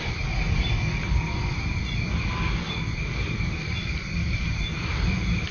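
Night insects, crickets among them, calling steadily in several high continuous and pulsing tones over a low rumble.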